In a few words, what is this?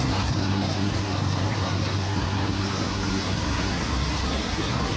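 street noise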